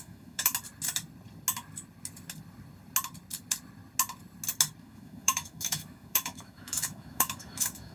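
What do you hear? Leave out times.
Sharp clicks from a torque wrench tightening the crankshaft main cap bolts in sequence. A few scattered clicks come first.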